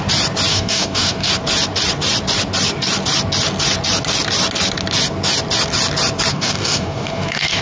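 Aerosol can of flat black spray paint hissing in rapid pulses, about five a second, as a final top coat goes onto a car side mirror; the spraying stops about a second before the end.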